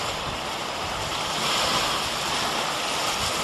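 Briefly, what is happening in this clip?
Small waves washing onto a shell-strewn shore in slow, repeating swells, with wind noise on the microphone.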